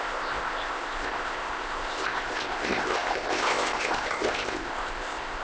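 Clear stream water running and rippling, with splashing from a hooked rainbow trout thrashing at the surface as it is brought to the net.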